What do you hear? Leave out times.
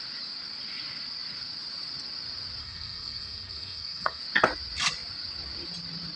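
A steady high-pitched trill in the background.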